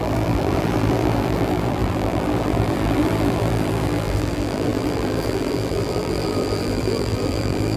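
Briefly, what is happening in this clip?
Cabin noise of an MTR SP1900 electric multiple unit running and slowing into a station: a steady rumble of wheels and motors.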